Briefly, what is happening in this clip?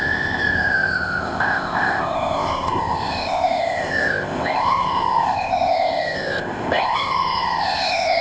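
Emergency vehicle sirens.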